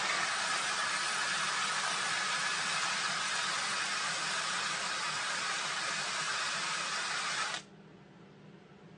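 Kobalt cordless drill boring into a cast-iron pulley, the motor and bit running at a steady pitch, then stopping abruptly about seven and a half seconds in.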